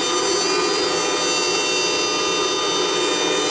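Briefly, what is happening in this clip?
Blue Elephant CNC router spindle running with a steady whine while its small bit carves a wooden column turning on the rotary axis, with the rough hiss of the cut wood.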